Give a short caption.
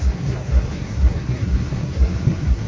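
Car cabin noise while driving a wet highway in heavy rain: steady tyre and road noise with rain on the windshield.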